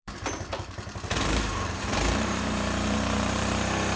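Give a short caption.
Small gasoline engine of a Nakatomi ERC-98DQ mini tiller running, its tines spinning.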